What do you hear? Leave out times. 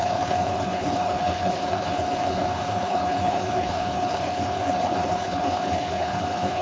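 Steady whirring of a laser engraver's cooling and exhaust fans and air-assist pump running during an engraving job: an even rush of air with a strong steady hum tone on top.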